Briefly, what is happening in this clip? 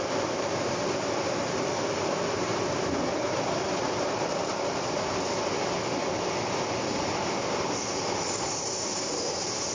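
MTR Tsuen Wan Line M-Train (Metro-Cammell electric multiple unit) running between stations, heard from inside the car: a steady rumble and rail noise with a few light clicks from the wheels over the track.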